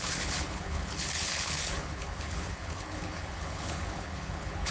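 Rustling in two short spells as something small is handled in the hands, with a single click near the end, over the steady low rush of a lit gas stove burner.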